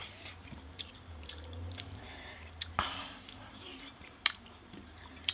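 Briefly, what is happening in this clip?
A man licking sauce off a plate: soft, wet tongue and mouth sounds.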